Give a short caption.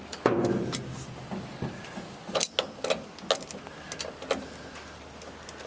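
Irregular clicks, clinks and knocks of metal tools and parts being handled.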